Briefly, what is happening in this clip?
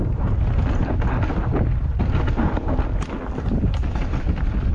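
Wind buffeting the camera microphone and tyres rumbling over dirt singletrack as an e-mountain bike descends, with scattered sharp clicks and knocks from the bike over the trail.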